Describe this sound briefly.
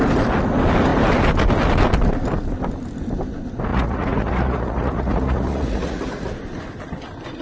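Bolliger & Mabillard floorless coaster train running at speed through its last inversion, heard from the back row as a loud rush of wind on the microphone over the rumble and rattle of the train on the steel track.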